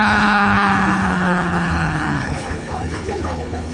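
A person's voice holding one long drawn-out note that slides slowly down in pitch and stops a little over two seconds in.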